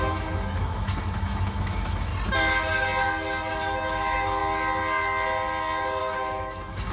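Freight train's lead locomotive sounding its air horn: one blast that ends about half a second in, then a long steady blast starting about two and a half seconds in and lasting about four seconds. Under the horn is the steady low rumble of the locomotives and loaded-free hopper cars rolling past.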